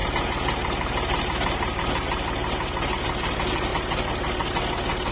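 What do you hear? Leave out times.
An engine idling steadily, with an even, unchanging drone.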